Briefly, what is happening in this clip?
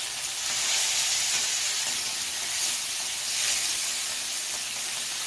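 Marinated prawns sizzling steadily as they fry in hot oil in a frying pan, with a few light clicks scattered through.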